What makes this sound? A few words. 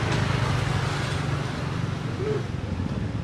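vehicle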